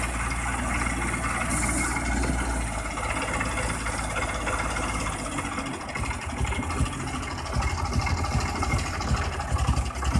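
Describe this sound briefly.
Heavy cab-over 4x4 truck engine labouring as the loaded truck drives through deep mud.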